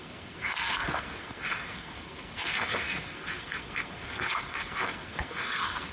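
A few short, faint rustles of paper as the pages of a hardcover picture book are turned and handled.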